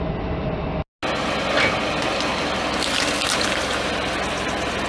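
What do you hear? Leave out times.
A car running close by as it rolls slowly over a concrete floor: a steady low engine and tyre rumble.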